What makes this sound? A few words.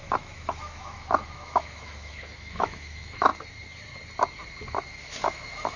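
hen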